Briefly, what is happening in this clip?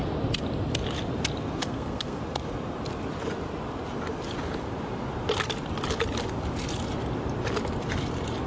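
A hand-held stone knocking and scraping against rock and mussel shells.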